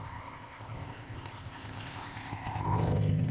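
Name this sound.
motorcycle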